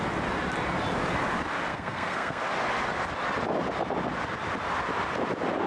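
Wind buffeting a camcorder's built-in microphone: a steady rush, with stronger fluttering gusts about halfway through and again near the end.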